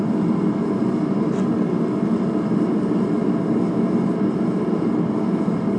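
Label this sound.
forge burner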